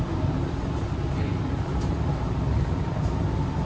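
Metro train running, heard from inside the car: a steady low rumble with a faint click about halfway through.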